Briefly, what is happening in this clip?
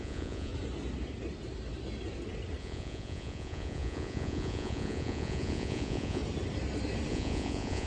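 Freight train cars (covered hoppers and tank cars) rolling past close by: a steady low rumble with the clickety-clack of wheels over rail joints.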